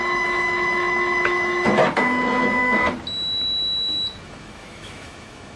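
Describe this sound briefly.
Flatbed scanner of a Canon i-SENSYS MF651Cw multifunction laser printer scanning a page. The scan-head motor whines steadily.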